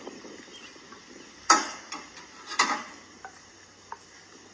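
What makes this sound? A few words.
cannon handling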